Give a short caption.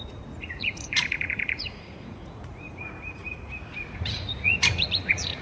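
Songbird singing.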